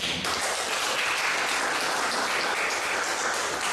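A room of people applauding, a steady dense patter of handclaps that starts suddenly.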